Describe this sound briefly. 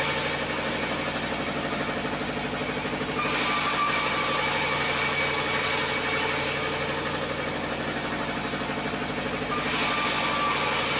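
Band sawmill running steadily while timber is fed through it: a constant machine drone.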